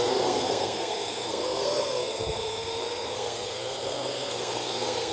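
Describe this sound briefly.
Parrot AR Drone quadcopter's four electric motors and propellers whining steadily as it lifts off and hovers low.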